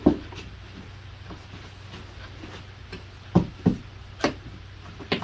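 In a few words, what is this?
furniture panels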